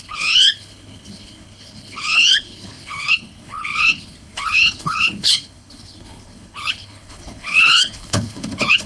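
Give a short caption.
Myna bird calling.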